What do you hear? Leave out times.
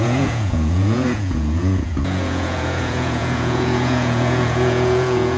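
Can-Am Maverick X3 side-by-side's engine revving up and down hard as it spins its tires in deep mud.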